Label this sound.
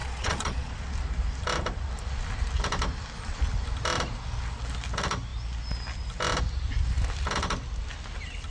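swing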